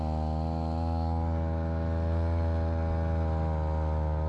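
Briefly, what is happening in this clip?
Small grass-trimmer engine driving a long-tail propeller shaft on a wooden boat, running steadily under way with a slight wobble in pitch.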